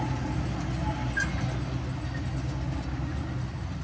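Severn Lamb Rio Grande Mk2 miniature locomotive running steadily with its 15-inch gauge train, a low engine hum under the rumble of wheels on the track, slowly fading.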